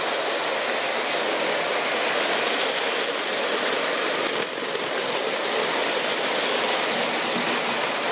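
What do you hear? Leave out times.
Several Lego toy trains running at once on plastic track: a steady, dense rattle and whir of small motors and wheels.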